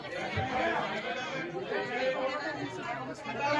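Several people talking at once, their voices overlapping into a steady chatter with no single clear speaker.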